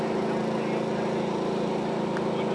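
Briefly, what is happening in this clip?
A steady drone holding several even tones, with faint, unintelligible voices of people out on a football field coming and going.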